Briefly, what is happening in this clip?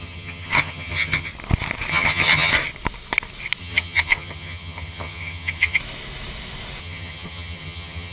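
Steady rush of air over a glider's canopy heard inside the cockpit.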